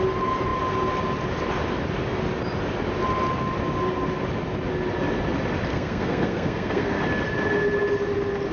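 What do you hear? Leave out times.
Freight cars of a long freight train rolling past on a curve: a steady rumble and clatter of steel wheels on the rails.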